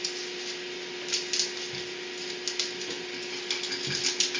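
Light clicks and small scrapes of a kerosene heater's metal wick holder being handled while a new wick is fitted around it, in a few loose clusters over a faint steady hum.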